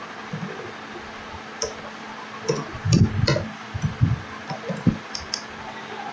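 Scattered light clicks of a computer keyboard and mouse, about a dozen, loudest in a quick cluster around the middle, some with a dull thump beneath.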